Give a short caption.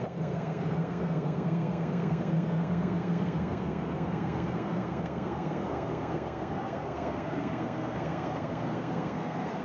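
Union Pacific passenger cars rolling past on the rails, a loud, steady noise of wheels and trucks on track.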